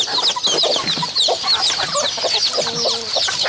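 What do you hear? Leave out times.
Chickens clucking around a feeding basin, over a constant fast, high-pitched chirping, with many short clicks scattered through.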